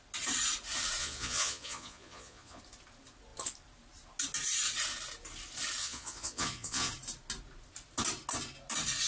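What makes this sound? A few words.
strainer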